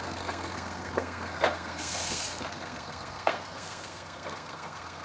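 Small locomotive and its passenger car rolling slowly on rails, with the engine running steadily under sharp clanks of wheels and couplings over the track. Two short hisses of air come near the middle.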